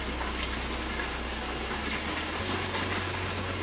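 Tap water running in a steady stream into a stainless steel sink and splashing over cupped hands as they rinse soap-nut rice, with small scattered drips and splashes.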